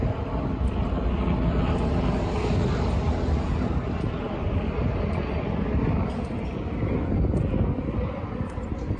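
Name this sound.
engine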